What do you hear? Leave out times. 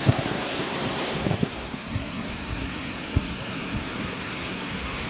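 Waterfall pouring steadily, a constant rush of falling water.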